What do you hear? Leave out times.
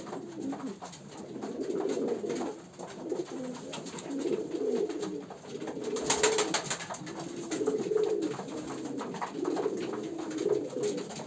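Many domestic pigeons cooing over one another without a break in a small loft. Several short flurries of wing-flapping are heard a few times.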